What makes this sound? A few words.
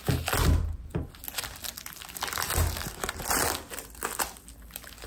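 crinkling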